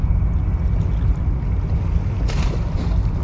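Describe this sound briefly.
Steady low wind rumble buffeting the microphone.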